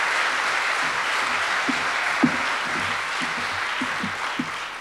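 A large audience applauding, the clapping tailing off in the last second or so, with a single louder knock about two seconds in.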